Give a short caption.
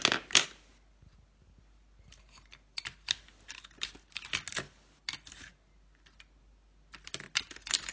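Lipsticks and small plastic makeup cases clicking and rattling against each other as they are handled and rummaged in a wire basket. The clicks come in clusters.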